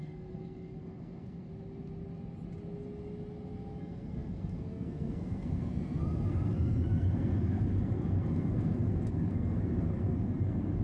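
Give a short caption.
Airbus A321's jet engines heard from inside the cabin, spooling up for takeoff: a slowly rising whine.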